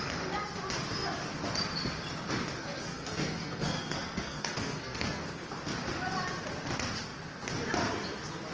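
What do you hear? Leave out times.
Boxing gloves thudding again and again as punches land, with voices in the background.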